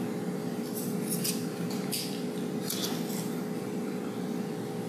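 A few small clicks and crackles of a foam adhesive dot being peeled off a cardstock mane piece and the paper being handled, over a steady low hum.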